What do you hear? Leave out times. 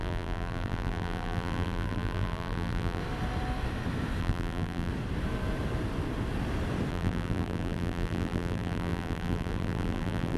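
Ducati Scrambler 400cc L-twin engine accelerating hard.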